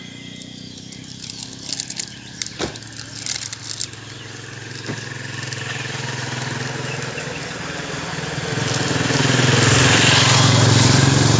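A motor vehicle passing by outdoors: its engine noise builds slowly, is loudest near the end, then fades quickly, over faint background noise with a few scattered clicks.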